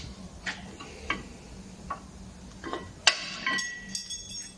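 Front brake disc of a VW Caddy Mk1 being worked off the wheel hub: a series of light metallic taps, then a sharp clank a little over three seconds in as it comes free, with the metal ringing for about a second and a half.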